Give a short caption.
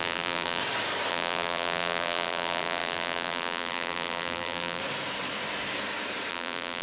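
Pressure washer running continuously: a steady, loud hiss of high-pressure water spray with a faint whine from the machine.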